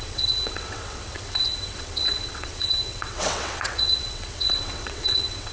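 Daikin split-system indoor unit giving faint short single beeps, about eight of them, each answering a press of the remote's button as fault codes are stepped through, with light button clicks between. Each short beep means the code just sent is not the stored fault.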